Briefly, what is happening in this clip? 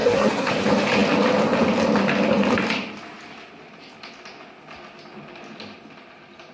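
Drum-type quail plucker running, its spinning rubber-fingered disc tumbling scalded quail against the rubber fingers to strip the feathers.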